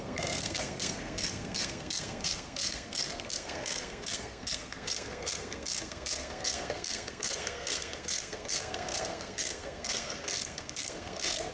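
Ratchet socket wrench clicking in a steady rhythm, about three clicks a second, as a 6 mm hex bolt is wound into a motorcycle handlebar clamp.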